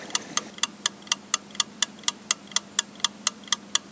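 A clock-style timer ticking steadily, about five sharp, quick ticks a second, over a faint steady hum.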